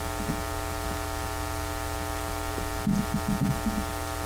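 Steady electrical hum with many evenly spaced overtones in the microphone's audio feed, with a few faint low thumps about three seconds in.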